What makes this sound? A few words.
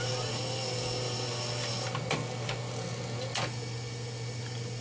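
VCR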